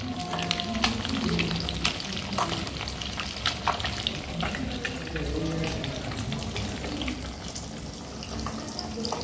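Oil sizzling and crackling in an iron kadai as food deep-fries, with frequent sharp little pops throughout.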